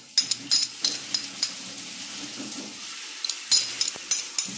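Kitchen handling as dry baking ingredients go into a mixing bowl: a spoon and small containers clicking and tapping, in scattered sharp clicks over a rustling hiss.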